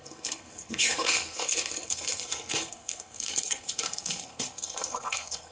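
Clear plastic sleeve crinkling and card stock rustling as a greeting card is handled and slid out of its sleeve: scattered short crackles and clicks, the loudest about a second in.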